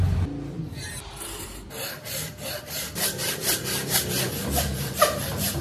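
Hand frame saw cutting into a solid wooden block. From about one and a half seconds in it rasps back and forth in quick, even strokes, about four a second.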